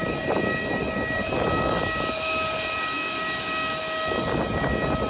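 Parked Airbus A320-200 airliner giving off a steady high whine made of several held pitches.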